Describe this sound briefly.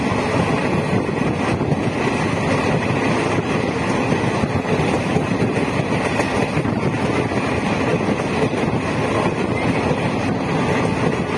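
Diesel electric multiple unit (DEMU) passenger train running, heard from on board: a steady, loud rumble of engine and wheels, with wind noise on the microphone.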